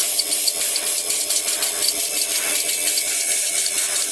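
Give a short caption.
Paint being sprayed onto small model-car parts: a steady spray hiss with a fast pulsing in it and a low steady hum underneath.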